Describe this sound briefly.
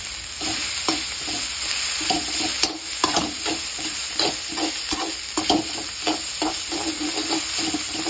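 Onions, green capsicum and boiled noodles sizzling as they are stir-fried in a hot metal wok, with a slotted metal spatula scraping and clinking against the pan.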